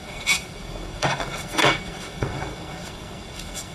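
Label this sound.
plastic packaging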